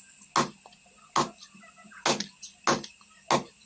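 Large knife chopping chicken on a wooden chopping block: five sharp strikes, about one a second at first, then quicker.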